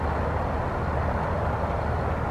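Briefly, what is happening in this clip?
Steady, even hum of traffic on a busy road.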